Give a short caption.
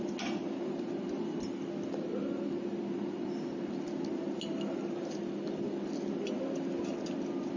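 A lemon squeezed by hand through a perforated steel spoon into a steel pot of rice, with scattered sharp clicks of the spoon against the pot. A steady low hum runs underneath.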